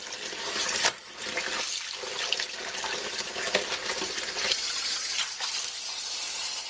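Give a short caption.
Cold tap water running onto salted napa cabbage in a stainless steel bowl while hands toss the leaves to rinse the salt off, a steady splashing hiss with a couple of brief breaks.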